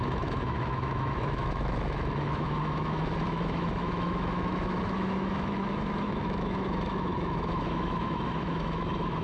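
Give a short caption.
Vortex Mini ROK 60cc two-stroke kart engine running at racing speed on board, its pitch rising and falling with the throttle.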